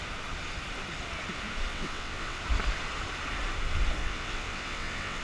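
Wind and water rushing past an inflatable tube towed at speed behind a motorboat, heard through a camera on the rider's head. A few low thumps come about two, three and four seconds in.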